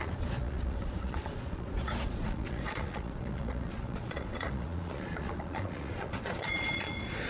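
Motorcycle drive chain clinking and rattling in small taps as it is worked off the rear sprocket by hand. About two-thirds of the way through comes one sharp metallic clink that rings on briefly.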